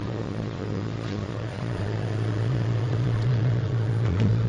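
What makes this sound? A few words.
ventilation fan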